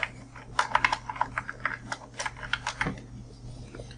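Computer keyboard being typed on, a quick irregular run of short key clicks as a string of digits is entered, stopping about three seconds in.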